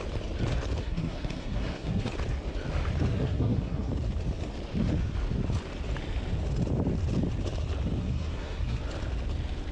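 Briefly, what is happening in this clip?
Wind buffeting the microphone and mountain bike tyres rolling over a dirt trail.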